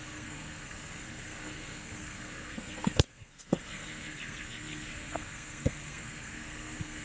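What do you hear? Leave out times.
A football kicked off a tee.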